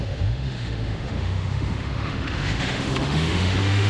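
A 4x4's engine running at low revs while crawling over rough ground, its note firming up near the end, with a rushing noise joining it partway through.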